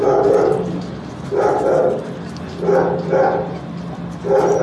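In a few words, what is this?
dog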